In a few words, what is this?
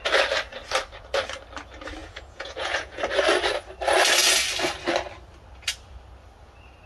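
small objects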